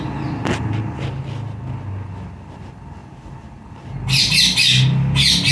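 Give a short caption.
Rose-ringed parakeets screeching.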